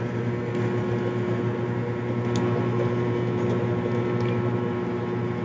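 A ladle stirring jelly salad in a plastic tub: faint squelching as gelatin cubes and fruit are turned through the creamy dressing, with a few faint clicks. A steady low hum runs underneath.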